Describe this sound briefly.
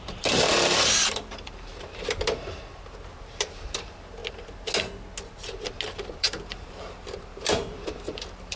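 Stuck scrap metal being worked loose by hand: scattered knocks and clicks of metal.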